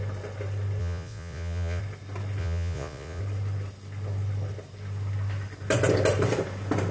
Sound effects > Other
WHITCH CAULDRON
A whitch soup boiling in a noisy cauldron. 00:00 to 01:00 Medium distance 01:00 to 02:00 Close distance 02:00 to 03:00 Far distance